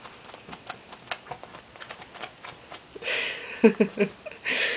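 Light scuffling of a cat bunny-kicking and wrestling a plush catnip banana on a bedspread: a scatter of small ticks and taps, then two short swishes with a quick run of heavier knocks between them near the end.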